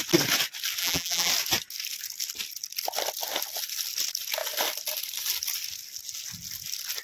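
Thin plastic sweet wrappers crinkling and tearing as small packets are ripped open by hand, with a steady run of small crackles and clicks.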